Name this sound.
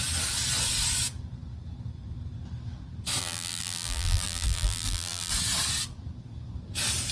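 spray can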